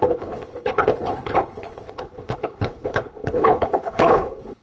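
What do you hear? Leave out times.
Hollow 3D-printed PLA plastic shroud segments knocking, scraping and clattering against each other and a wooden workbench as they are pushed together, in a quick irregular run of clicks and knocks.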